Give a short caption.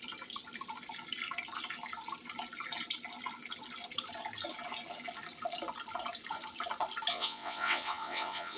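Hot banana-peel tea poured from a small steel pot through a wire-mesh strainer into a large stainless-steel pot.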